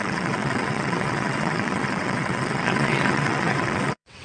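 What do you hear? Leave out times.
Steady engine noise, like an idling vehicle, with a faint steady tone.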